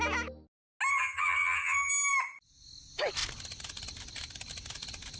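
A rooster crows once, a cock-a-doodle-doo about a second in. Then a click, and a small electric motor starts and runs steadily.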